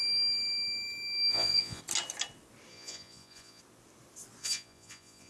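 TransPro Plus cap press timer sounding one long, steady, high-pitched beep to signal that the pressing time has run out. It cuts off a little under two seconds in and is followed by a few knocks as the heated press is opened.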